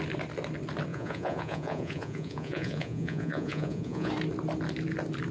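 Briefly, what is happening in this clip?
Wet squishing and crackling as a bar of red Sehat soap is squeezed and rubbed between bare hands in foamy water, building lather, with irregular sharp pops and squelches over a faint low hum.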